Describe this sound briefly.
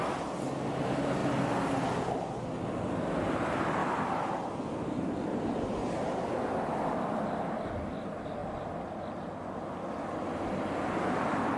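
JR West DEC700 diesel-electric railcar's engine humming as the single car pulls away down the line.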